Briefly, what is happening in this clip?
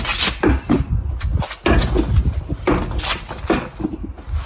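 A large ball thrown two-handed again and again against bifold doors and bouncing on patio paving.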